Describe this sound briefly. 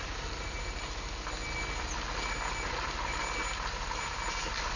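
Mercedes-Benz Actros truck reversing, its back-up alarm beeping at a steady, even pace over the low rumble of the diesel engine, heard from inside the cab.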